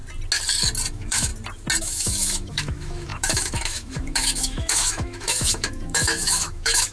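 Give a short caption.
A metal spoon scraping and clinking against stainless steel bowls as wet chopped masala of tomato, onion and herbs is scraped from one bowl into a small steel grinder jar.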